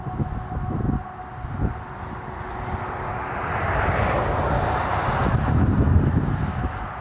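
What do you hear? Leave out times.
Twin-engine jet airliner on its landing rollout.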